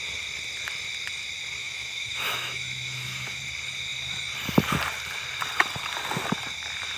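Steady, high-pitched chorus of night insects, with a few short rustles and clicks from vegetation being handled about four and a half to six and a half seconds in.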